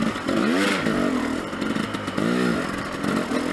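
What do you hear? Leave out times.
Dirt bike engine, heard from on the bike, revving up and down again and again as the throttle is worked over rocks and through shallow water, with a few sharp knocks.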